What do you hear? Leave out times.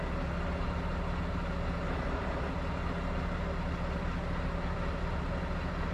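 Heavy wrecker's diesel engine running steadily, a constant low drone without changes in speed.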